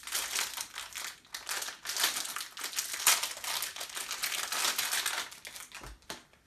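Plastic packaging crinkling and rustling as it is handled, dying away about five and a half seconds in, followed by a couple of light clicks.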